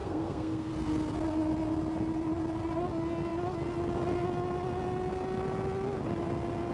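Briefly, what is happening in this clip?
Kawasaki ZX-25R's 249 cc inline-four engine running high in the rev range, heard from the rider's helmet.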